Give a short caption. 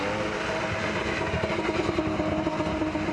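BMW E30 spinning, its engine held at high, steady revs while the rear tyres spin in the smoke, with a hiss of tyre noise.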